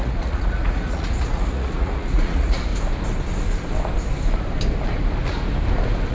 Taipei main Station, Taiwan - Enter the MRT station
SoundWalk, Enter the MRT station, Across the walk to the platform, (Sound and Taiwan -Taiwan SoundMap project/SoundMap20121129-12), Binaural recordings, Sony PCM D50 + Soundman OKM II